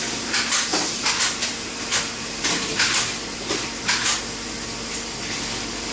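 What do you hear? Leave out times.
Steelco VS6/2 steam sterilizer running, a steady hum under irregular metallic clicks and knocks, in loose clusters of two or three.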